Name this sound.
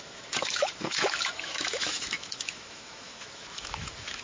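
water splashing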